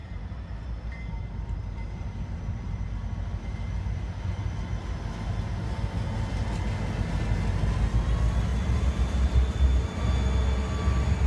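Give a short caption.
CSX freight train passing close by behind several diesel locomotives.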